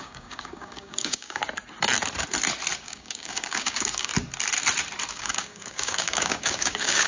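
Clear plastic shrink-wrap on a cardboard box crinkling and tearing as it is handled and peeled off by hand. A few light handling clicks at first, then continuous crinkling from about one and a half seconds in.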